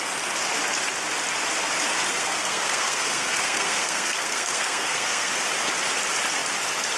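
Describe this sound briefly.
Monsoon rain falling steadily, an even, unbroken rush with no pauses or separate events.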